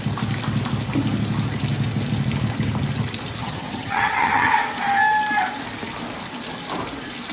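A rooster crowing once, about four seconds in, over quiet outdoor background.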